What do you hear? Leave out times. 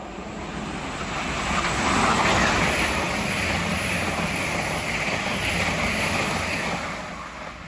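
Irish Rail InterCity diesel multiple unit running through the station at speed without stopping.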